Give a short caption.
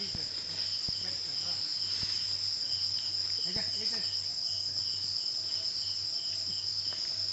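Steady high-pitched insect chorus.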